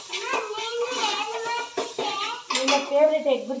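A spoon stirring in a metal cooking pot, scraping and clinking against the pot several times, with people talking over it.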